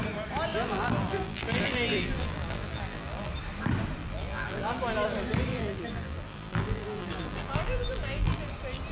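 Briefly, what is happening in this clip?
A basketball bouncing on an asphalt court.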